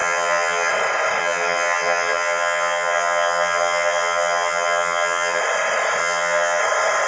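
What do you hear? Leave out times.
Craft heat embossing tool (heat gun) running steadily, its fan giving an airflow hiss with a steady whine, as it melts embossing powder.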